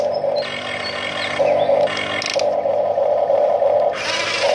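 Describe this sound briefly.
Huina RC toy excavator's small electric motors and plastic gearboxes whining in stop-start runs as the bucket curls and the arm lifts. There are short bursts of gear rattle.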